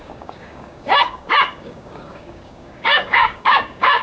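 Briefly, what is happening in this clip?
Small dogs barking while they play: sharp, short barks in three quick runs of two to four, about ten in all.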